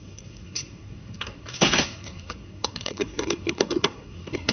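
Kitchen utensils and containers handled on the counter: one longer, louder clatter about two seconds in, then a run of quick light clicks.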